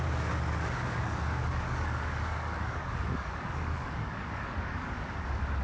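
Cars passing on a city street. One goes by close at the start and fades away, and another comes up near the end, over a steady low rumble of traffic.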